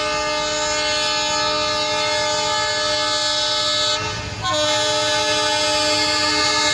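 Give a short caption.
Twin ALCO diesel locomotives of Indian Railways sound their horn in two long blasts as they approach.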